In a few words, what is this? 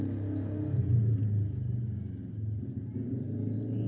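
deep frying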